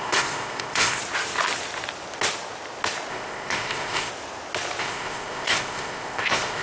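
A Hultafors Ekelund hunting axe chopping into a birch branch held on a wooden chopping block. There are about nine sharp single strikes at an uneven pace of roughly one a second.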